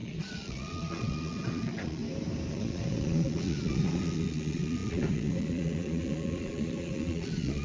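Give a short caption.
Richpeace automatic fabric cutting machine running.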